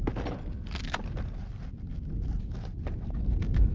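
Handling noise as a folding solar panel and its fabric case are moved and unfolded: short rustling, scraping bursts near the start and about a second in, over a steady low rumble.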